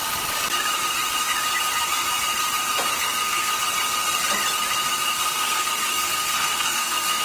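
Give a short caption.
Horizontal band sawmill cutting through a large wooden block: a steady high whine from the running band blade over the hiss of the cut.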